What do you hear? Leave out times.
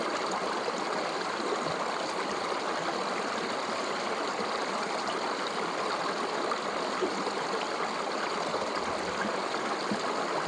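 Fast, shallow stream rushing and splashing over rocks and boulders: a steady, even rush of water.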